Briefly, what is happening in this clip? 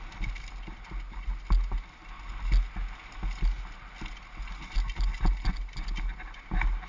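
Wind buffeting a helmet-mounted camera's microphone as a downhill mountain bike rides fast over a rough, rocky trail. Irregular knocks and rattles from the bike and its suspension run throughout.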